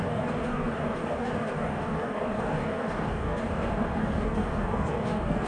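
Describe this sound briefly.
Sapporo Municipal Subway 8000 series train with Toshiba IGBT-VVVF drive, a rubber-tyred metro car, running steadily through the tunnel: an even rumble with a low hum and faint clicks.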